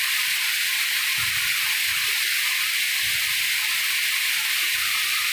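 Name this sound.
hiss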